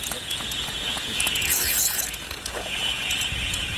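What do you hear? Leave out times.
Fishing reel being cranked, a run of fine mechanical clicks over a steady hiss, as a hooked hairtail is reeled in.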